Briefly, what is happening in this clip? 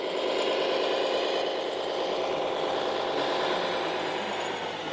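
Radio-controlled scale articulated dump truck driving, its sound module playing a diesel engine note that rises and falls in pitch as it manoeuvres.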